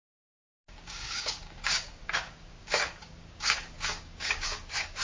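A string of light, irregular clicks and rubs from small objects being handled, over a faint steady low hum.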